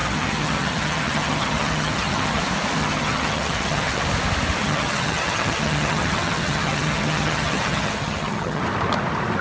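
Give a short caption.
Mountain stream running and splashing over a small rocky cascade.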